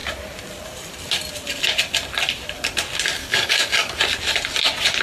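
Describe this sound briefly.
A sachet of strawberry flan mix being torn open.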